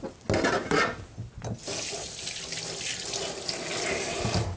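Kitchen tap running into a stainless steel sink for about three seconds, starting a little under two seconds in and shut off near the end. A couple of knocks from handling things come just before it.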